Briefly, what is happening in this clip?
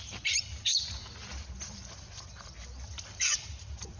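Baby monkey screaming in distress while its mother grips and handles it roughly: many short, shrill squeals that come in quick runs.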